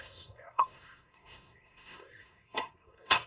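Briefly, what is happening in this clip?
Steel spoon stirring and scraping a thick moong dal batter in a stainless steel bowl.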